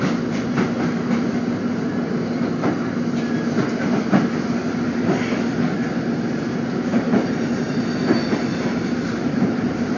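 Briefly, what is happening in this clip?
Interior of a moving diesel passenger train: a steady hum and rumble of the carriage running along the track, with irregular clacks of the wheels over rail joints.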